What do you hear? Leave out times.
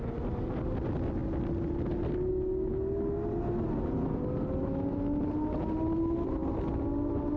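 Porsche 718 Boxster GTS at speed on track under heavy wind noise on the microphone.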